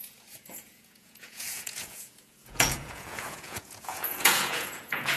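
Plastic carrier bags rustling and knocking as they are picked up and carried, with two louder bursts of rustling about three and four and a half seconds in.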